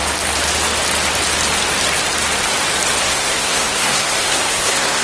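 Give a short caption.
Steady medium rainfall: an even hiss of rain with many fine drops pattering on a surface.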